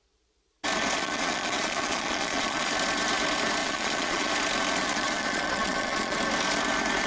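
A small bench drill press runs steadily with a motor whine while its bit drills through the spot-welded tabs on lithium-ion cells. It comes in abruptly about half a second in, after near silence.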